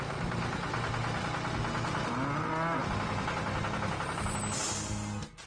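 A short cow moo, rising then falling in pitch, about two seconds in, over a steady, rapidly pulsing mechanical running sound like a small motor. The running sound cuts off abruptly near the end.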